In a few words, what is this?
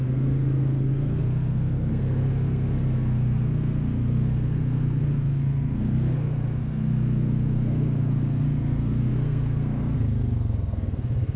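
vehicle engine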